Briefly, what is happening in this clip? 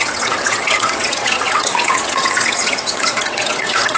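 A thin stream of water trickling and dripping into a shallow water-filled ceramic bowl, a steady patter of small drips.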